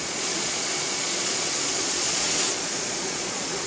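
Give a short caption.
Carpet extraction machine sucking air and water up through its wand and hose as the wand is pushed and pulled over the carpet.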